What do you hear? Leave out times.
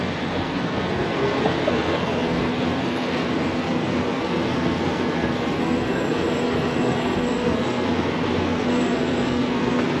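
Heavy diesel demolition machinery running steadily, a tracked excavator working a rubble pile.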